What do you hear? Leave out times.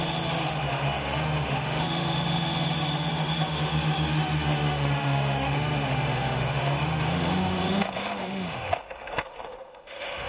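Quadcopter's electric motors and propellers whining steadily in flight.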